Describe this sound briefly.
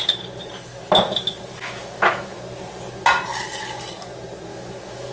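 Kitchen sounds of making porridge.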